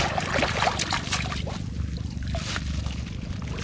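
Shallow lake water sloshing and splashing in small irregular bursts as someone wades through it, over a steady low rumble.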